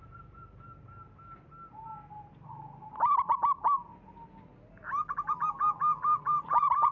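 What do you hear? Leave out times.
Zebra dove (perkutut) cooing.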